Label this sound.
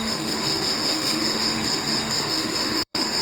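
cricket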